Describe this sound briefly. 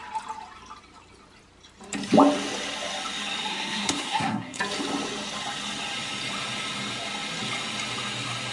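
Water running in an open toilet tank while its flush-valve flapper and chain are being worked.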